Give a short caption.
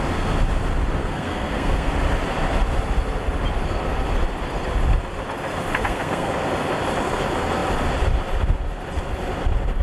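Loud, continuous rumble and clatter of heavy earthmoving machinery running.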